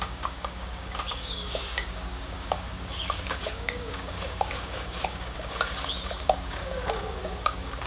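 Scattered small clicks and ticks over a steady low hum, with a few short bird chirps now and then.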